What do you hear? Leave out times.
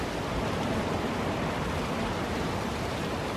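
Steady rush of water with wind blowing across the microphone.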